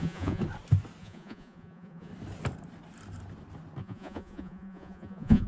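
Scattered knocks, clicks and rustling of someone moving about and climbing out of a van, with a heavier thump about five and a half seconds in.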